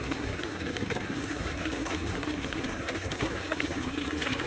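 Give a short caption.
Mountain bike riding: steady rolling noise of the tyres with wind on the microphone, and frequent small clicks and rattles from the bike over the rough surface.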